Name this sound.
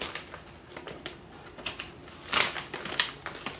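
plastic packaging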